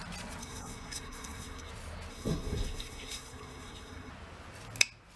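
Nitrile-gloved hands rustling and rubbing as they pull apart the white filler strands inside a stripped power-tool cord. Near the end come two sharp clicks as metal side cutters are picked up.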